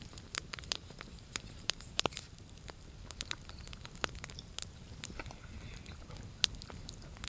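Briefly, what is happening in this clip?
Wood campfire crackling, with irregular sharp pops and snaps over a steady low rumble.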